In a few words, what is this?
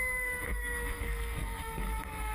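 siren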